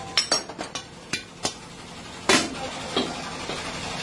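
Aluminium kadhai bowls clanking against each other and against the worker's metal rod as they are lifted and stacked: a string of about eight sharp metallic knocks, the loudest about two and a half seconds in.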